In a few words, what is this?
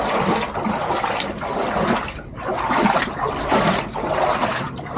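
water splashing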